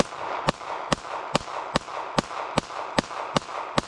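9mm handgun fired in a steady string of about ten shots, roughly two and a half a second, each shot followed by a short echo.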